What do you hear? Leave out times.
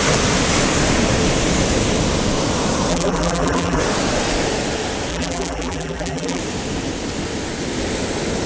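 Shallow surf washing up over the sand and draining back, a steady rushing.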